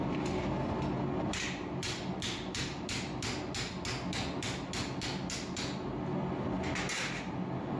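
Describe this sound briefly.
Hand hammer striking hot steel on an anvil, the first blows driving a drift through the workpiece.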